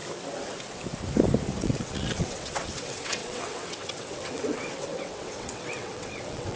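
Open-air ambience with a small bird chirping several short, repeated notes in the second half. A few low rumbles come about one and a half seconds in.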